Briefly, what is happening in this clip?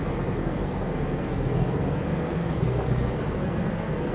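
Jeep driving slowly off-road over sand and gravel: a steady low engine and drivetrain rumble with tyre and road noise.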